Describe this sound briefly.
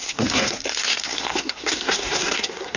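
Car tyre rolling over and crushing small objects on asphalt.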